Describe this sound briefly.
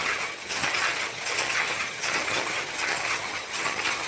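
Power loom running and weaving, an even, repeating mechanical clatter that keeps up without a break.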